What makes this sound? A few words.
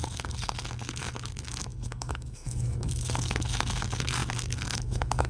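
peel-off mask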